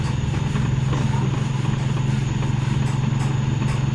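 Motorcycle engine of a Philippine tricycle (motorcycle with sidecar) running steadily while riding, a low even drone.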